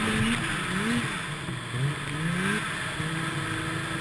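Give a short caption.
A 1996 Yamaha V-Max 600 snowmobile's two-stroke engine revs up and falls back again and again as the sled is ridden.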